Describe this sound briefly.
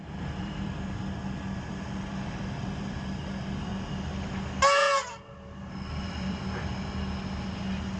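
Comeng electric multiple-unit train standing at the platform with a steady electrical hum.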